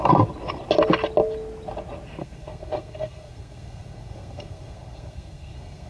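Handling noise from the scoped air rifle and its scope camera as the rifle is swung: a quick run of clicks and knocks, the sharpest about a second in, followed by a short ringing tone. After that only faint background hiss.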